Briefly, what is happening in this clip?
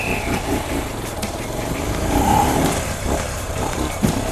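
Formula LX200's 200 cc single-cylinder, air-cooled pushrod engine running as the motorcycle rides over a dirt track.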